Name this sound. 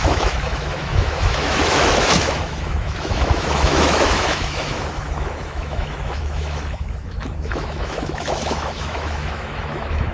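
waves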